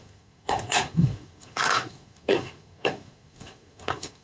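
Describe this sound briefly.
A block of white chalk being bitten and chewed.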